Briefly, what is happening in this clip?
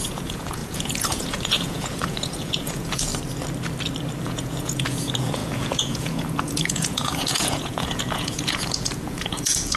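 Close-miked chewing of sweets.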